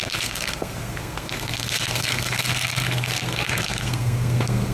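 Plastic wrapping on a small toy crinkling as a squirrel monkey handles and picks at it to unwrap it, in a short spell at the start and a longer one from about one and a half seconds in.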